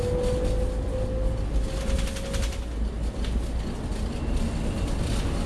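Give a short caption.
Cabin sound of a Scania K94 coach on the move: a steady heavy low rumble from engine and road, with a faint whine that rises in pitch several times as it pulls away through the gears.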